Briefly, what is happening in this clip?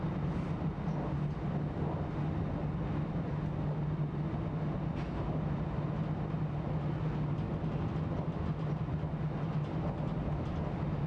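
Commuter train running at speed, heard from inside the passenger coach: a steady rumble of wheels on rails with a constant low hum.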